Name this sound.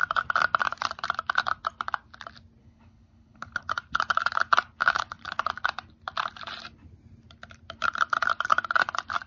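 hairbrush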